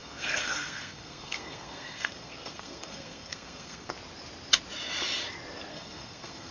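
A man eating rice by hand from a metal karahi: soft mixing and scraping of food in the pan and mouth sounds, with a few light clicks and one sharp click against the metal a little before five seconds in.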